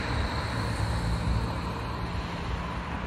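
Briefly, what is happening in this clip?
A 2015 Bombardier M8D-NF2 low-floor tram pulling away and running off down the line. Its running noise fades steadily as it draws away, with a thin high whine above it.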